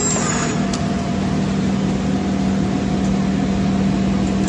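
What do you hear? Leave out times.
Powered ambulance stretcher's electric drive humming steadily as its legs retract during loading, with a few sharp clicks.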